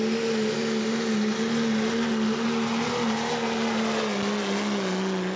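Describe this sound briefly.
A 2012 Dodge Cummins pulling truck's 6.7-litre inline-six turbodiesel runs at full throttle under the load of a pulling sled.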